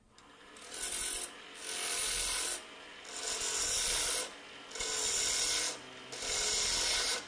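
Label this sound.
wood lathe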